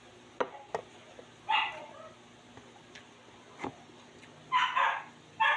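A dog barking four times, once about two seconds in and three times in quick succession near the end. A few sharp knocks come in between.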